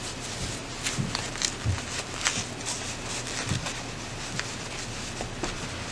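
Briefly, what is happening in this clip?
Red satin fabric of a small sewn pouch rustling and crinkling in the hands as it is turned right side out, in scattered short rustles and soft clicks over a faint steady hum.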